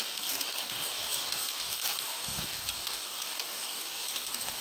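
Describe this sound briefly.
Long LGB garden-railway freight train rolling along its track: a dense, irregular clicking and rattling of the wagons' wheels and couplings that runs on without a break.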